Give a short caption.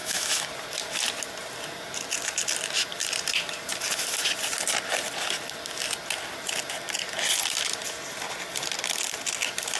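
Fiskars Easy Action scissors snipping through fabric and parchment paper in short, irregular cuts, with the paper crinkling as it is handled and turned.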